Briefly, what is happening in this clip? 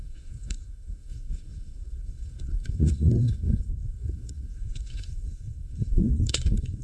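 Small wood fire in a cinder-block hearth.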